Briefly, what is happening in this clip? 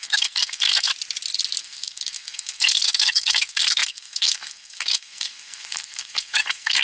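Ratchet wrench clicking in quick runs as bolts are run in on the intake manifold bracket, with small metal tool rattles. There are two long runs of clicking.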